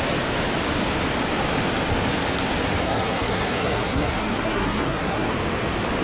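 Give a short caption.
Steady rush of water pouring through a dam's spillway gates and churning in the river below it.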